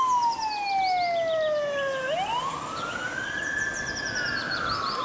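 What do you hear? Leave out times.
Fire engine siren wailing over truck engine and road noise.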